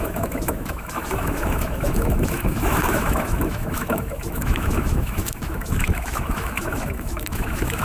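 Wind gusting on the microphone, over sea water lapping and splashing against the hull of a small outrigger canoe.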